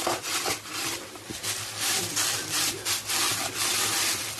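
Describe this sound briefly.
A plastic-bagged hand rubbing and pressing soft yeast dough flat in a stainless steel bowl, in a run of irregular rubbing strokes.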